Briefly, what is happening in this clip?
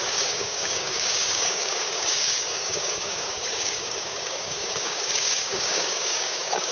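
Steady rush of wind buffeting the microphone over the sound of choppy river water from a moving boat.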